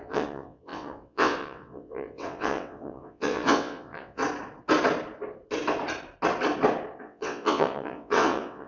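A wrench tightening the bolts of a metal three-way duct fitting on a dust collector's blower housing: a run of short metallic strokes, two or three a second.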